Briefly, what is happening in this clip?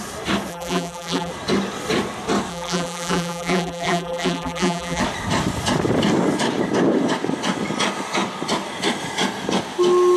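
Steam locomotive working a train, its exhaust beating in a steady rhythm that quickens and grows louder as it approaches.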